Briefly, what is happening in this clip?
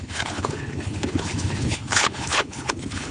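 Knife chopping through kangkong (water spinach) stems on a wooden board.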